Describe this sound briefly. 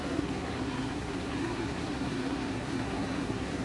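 An engine-driven rice milling machine running steadily while milling paddy, making a continuous loud mechanical hum.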